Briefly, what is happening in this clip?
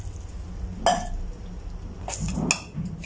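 Water being poured into a pressure cooker of onions, tomatoes and frozen minced meat.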